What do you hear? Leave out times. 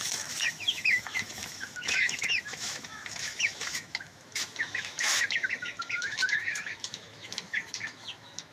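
Chickens and chicks feeding: many short, high peeps with some clucking, and bursts of wing flapping.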